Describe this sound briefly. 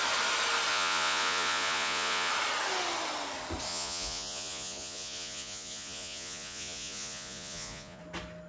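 Wood lathe running with a scraper cutting the spinning hawthorn-burl and epoxy resin platter, the motor humming steadily under the cutting noise.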